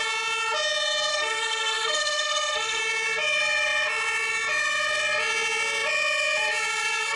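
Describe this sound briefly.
Several German two-tone emergency-vehicle sirens (Martinshorn) sounding at once, each stepping between its two pitches and out of step with the others.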